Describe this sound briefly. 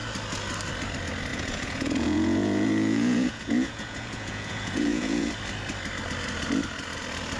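Two-stroke dirt bike engine ridden hard on a trail, its pitch climbing and falling over and over with each burst of throttle, with short drops as the throttle is chopped between surges.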